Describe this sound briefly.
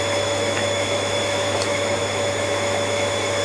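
Steady electrical hum with a thin high whine over it, and a few faint clicks.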